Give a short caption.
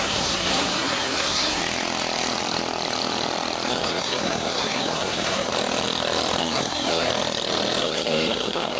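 Engines of ketinting longtail racing boats running flat out on the water, a loud continuous buzzing drone.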